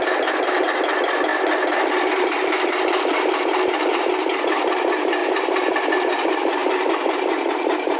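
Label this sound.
hydraulic breaker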